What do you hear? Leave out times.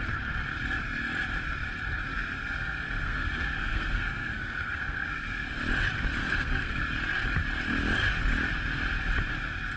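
KTM dirt bike engine running steadily as the bike rides along a gravel track, with wind rumble on the handlebar-mounted action camera.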